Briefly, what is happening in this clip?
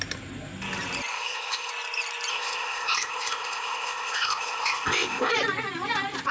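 Open-end spanner clicking and tapping on the nut and copper clamp as a new battery terminal is tightened onto the post: a few sharp metallic clicks, over a steady low hum.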